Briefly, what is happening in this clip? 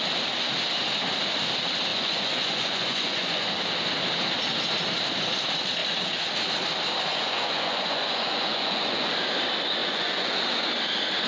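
Container wagons of a freight train rolling past at speed.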